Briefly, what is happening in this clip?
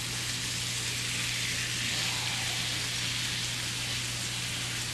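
Tilapia fillets frying in oil and butter in a pan, a steady even sizzle, with a low hum underneath.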